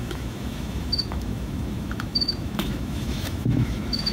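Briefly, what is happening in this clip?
A cricket chirping faintly.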